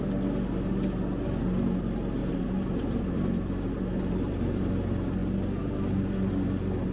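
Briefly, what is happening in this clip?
Cub Cadet zero-turn riding mower's engine running at a steady speed while mowing tall pasture grass, with an even, unchanging pitch.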